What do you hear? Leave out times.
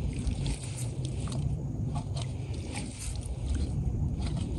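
Steady low wind rumble on the microphone, with scattered light clicks and scrapes from handling plastic pipe fittings.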